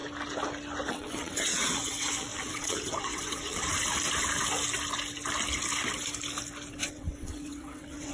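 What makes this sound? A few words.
dog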